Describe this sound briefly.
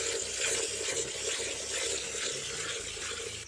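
Hand-milking into a steel bucket: jets of milk hissing into the froth, squirt after squirt.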